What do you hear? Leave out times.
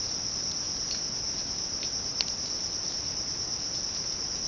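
Steady insect chorus: a continuous high shrill at one pitch, with a few short ticks.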